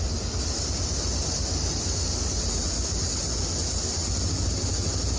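Steady outdoor background: a low, fluctuating rumble of wind on the microphone under an even, high hiss typical of an insect chorus.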